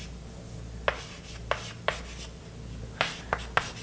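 Chalk writing on a blackboard: about five faint, sharp ticks and short scrapes, spaced irregularly, as letters are written.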